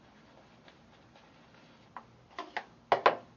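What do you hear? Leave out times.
Shaving brush scrubbing lather over a bearded face, soft repeated brushing strokes.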